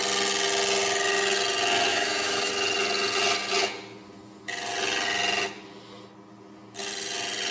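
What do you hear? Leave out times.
Gouge cutting a spinning cedar of Lebanon blank on a wood lathe, its bevel rubbing.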